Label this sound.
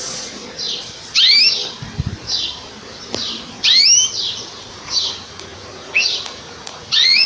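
canary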